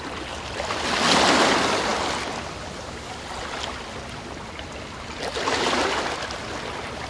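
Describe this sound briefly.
Small waves washing against the riverbank.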